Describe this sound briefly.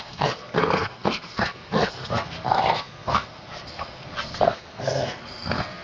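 Two yellow Labrador retrievers play-fighting, growling in short, irregular bursts, the mock-aggressive growls of rough play rather than a real fight.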